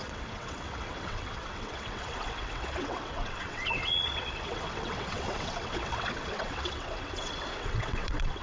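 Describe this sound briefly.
Stream water running steadily.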